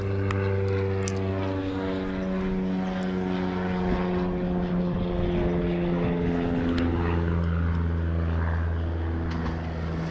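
A propeller aircraft engine running steadily, its pitch shifting slowly.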